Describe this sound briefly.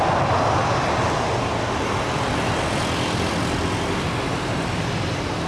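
Jet engines of a Boeing 737 airliner at take-off thrust as it rolls past on the runway: a loud, steady rush with a whine that falls in pitch as it passes.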